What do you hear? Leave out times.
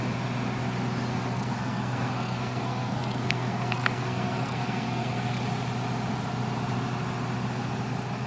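Claas Dominator 108 combine harvester running steadily under load while harvesting wheat: an even, unbroken low engine and threshing hum.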